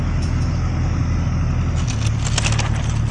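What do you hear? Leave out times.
JCB backhoe loader's diesel engine running as it works the earth, its note stepping up and down as the revs change.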